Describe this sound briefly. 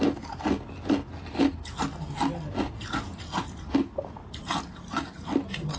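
Thin sheets of ice being bitten and chewed.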